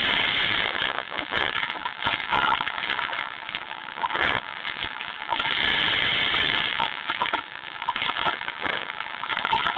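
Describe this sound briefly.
Waves rushing and splashing against a sea kayak's hull and deck as it paddles through choppy sea. It is a loud, continuous wash of water close to the microphone, broken by irregular slaps and surges.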